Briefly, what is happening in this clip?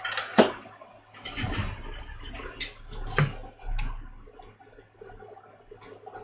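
Trading cards and clear plastic card sleeves being handled on a table: scattered light clicks and rustles of plastic.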